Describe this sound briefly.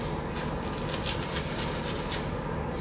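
A silvertip shaving brush is swirled over a puck of shaving soap in a tub to load it: a steady, scratchy rubbing made up of fine, rapid clicks.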